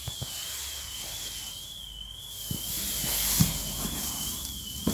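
Kodak Ektapro 3010 slide projector running: a steady fan hiss with a thin high whine that wavers slowly up and down, and a few soft knocks.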